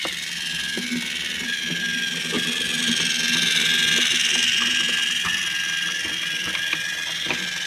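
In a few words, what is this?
small motor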